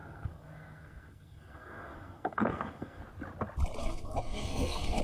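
Water sloshing and gurgling around a kayak, with a few short knocks, then a louder rush of noise from about three and a half seconds in that lasts over a second.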